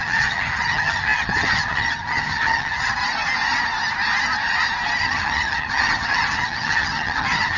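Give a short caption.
A huge flock of snow geese calling overhead.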